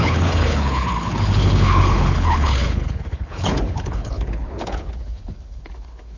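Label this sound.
van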